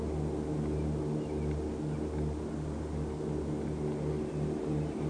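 Steady low hum of a running motor, even throughout.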